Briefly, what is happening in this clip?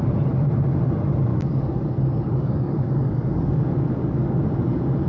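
Steady cabin noise inside a Boeing 737 MAX airliner in flight: a low, even hum under a rushing hiss.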